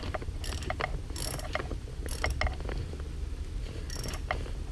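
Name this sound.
ratchet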